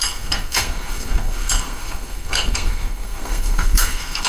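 Irregular sharp metallic clicks and clinks from hand tools working the engine-to-gearbox bolts as the last gap between the tractor's engine and gearbox is drawn closed, with a low steady hum beneath.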